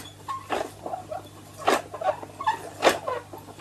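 Plastic teaching clock being handled and its hands turned by hand: an irregular string of clicks and knocks with a few short squeaks.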